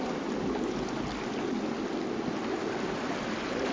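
Steady wash of sea surf on the shore, an even rushing hiss that swells slightly near the end.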